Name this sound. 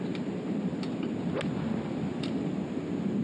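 golf shot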